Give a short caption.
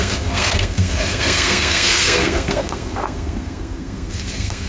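Handling noises: soft rustling swells and a few light clicks.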